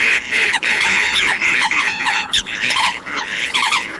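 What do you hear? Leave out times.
Dense chorus of waterfowl, water hens and ducks with mallards among them, giving many short overlapping calls without a break.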